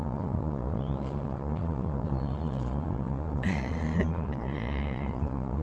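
Light wind rumbling on the microphone, with a few brief higher-pitched sounds, the clearest about three and a half seconds in.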